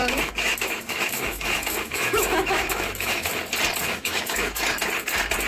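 Hand-pull cord vegetable chopper clattering rapidly as its cord is pulled again and again, the spinning blades chopping cabbage inside the plastic bowl.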